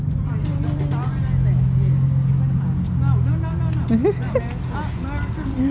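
People talking in the background over a steady low hum from a vehicle running nearby.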